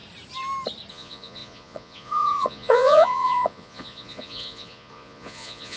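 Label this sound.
puppy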